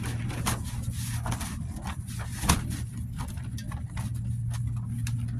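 Hammock tarp flapping and snapping hard in strong gusting wind, with a steady low rumble of wind on the microphone. One snap about two and a half seconds in is much louder than the rest.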